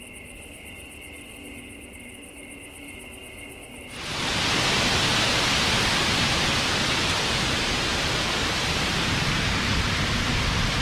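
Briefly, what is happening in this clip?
Crickets chirring in a steady pulsing chorus.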